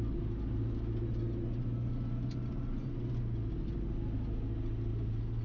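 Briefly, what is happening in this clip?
Tractor engine running steadily under way, heard from inside the cab as a constant low drone.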